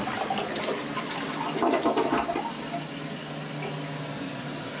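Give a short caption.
Toilet flushing: two clicks.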